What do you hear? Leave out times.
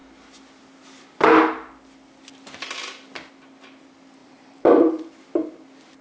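Flat-pack kitchen cart being assembled: wooden and metal parts and packaging handled, with scattered knocks and clatters.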